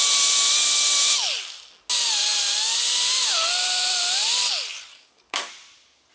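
Hand-held right-angle air cut-off tool running at a steady high whine and winding down about a second in. It starts again, drops in pitch partway as it cuts into a painted stainless steel trim strip, and winds down again. A sharp click follows near the end.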